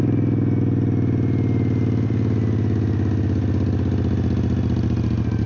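Racing riding lawnmower's engine running steadily and loud as it drives. About five and a half seconds in it cuts off and winds down with a few slowing chugs.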